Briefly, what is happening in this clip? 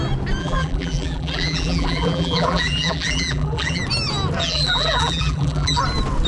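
A flock of Canada geese honking, many short calls overlapping.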